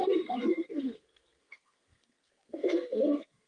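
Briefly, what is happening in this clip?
Domestic pigeons cooing.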